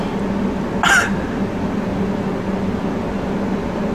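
A man makes one brief throat sound, like a short cough, about a second in, over a steady low room hum.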